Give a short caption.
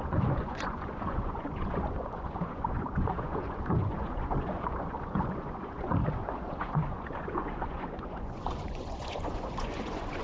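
Surfski paddled on choppy sea: a paddle blade catches and pulls through the water in a steady stroke rhythm, over the constant rush and slap of waves along the hull and wind on the microphone.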